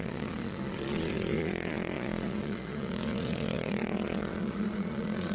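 Speedway motorcycle's 500 cc single-cylinder methanol engine revving hard as the bike is slid through a turn on loose dirt, its pitch rising and falling.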